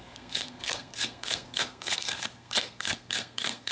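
A tarot deck shuffled by hand: a steady run of short card-on-card clicks, about four a second, starting about half a second in.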